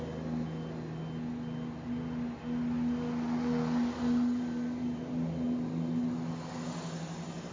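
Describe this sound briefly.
Greater Anglia Class 170 Turbostar diesel multiple unit pulling away from a station.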